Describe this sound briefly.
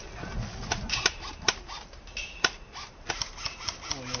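Airsoft guns firing.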